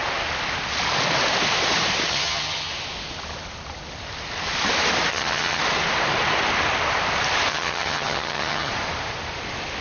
龍門沙灘, Huxi Township - At the beach
At the beach, sound of the Waves
Zoom H2n MS+XY
Penghu County, Taiwan, 21 October